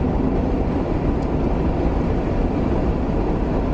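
Steady low rumble of road and engine noise inside a car's cabin while it drives along an open highway.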